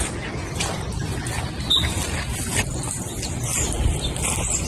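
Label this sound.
footsteps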